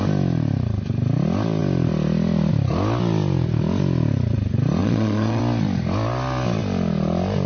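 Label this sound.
dirt bike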